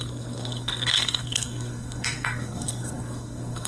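Hands handling a small plastic Bluetooth camera clicker and its clear plastic packaging: a few short crinkles and clicks, the loudest about a second in, over a low steady hum.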